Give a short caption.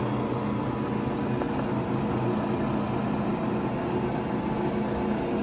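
Kearney & Trecker 420 TF-17 universal milling machine running: a steady hum from its motor and gearing, holding one even pitch throughout.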